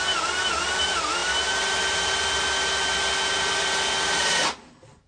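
DeWalt DCD999 cordless drill's brushless motor driving a 12 x 400 mm fully threaded screw into stacked timber. It is a steady whine that wavers in pitch for the first second or so, then holds level and cuts off abruptly near the end.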